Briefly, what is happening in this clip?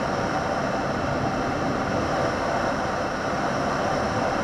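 Benelli 150S motorcycle's single-cylinder engine running at a steady cruise, with wind rushing over the mounted camera's microphone.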